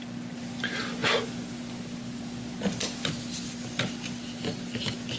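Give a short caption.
Small hand-work noises.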